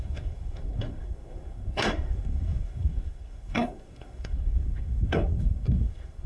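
Sharp plastic clicks and knocks as a Garmin ECHOMAP 43dv display is snapped and worked onto its mount bracket: four louder ones a second or two apart, the loudest about one and a half seconds in, with lighter ticks between. A low rumble runs underneath.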